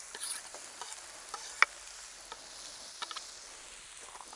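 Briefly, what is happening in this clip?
Diced chicken and onion sizzling in a hot pan on high heat to brown the chicken, with a few sharp clicks of tongs against the pan.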